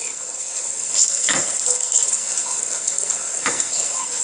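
A flatbread cooking in a frying pan over low heat, with a faint steady sizzle. There are a few light clicks and knocks of kitchenware, the clearest about one and a half seconds in and again near the end.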